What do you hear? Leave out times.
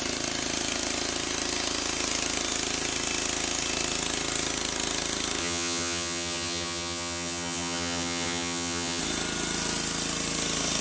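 Small gasoline engine of a homemade bandsaw mill running.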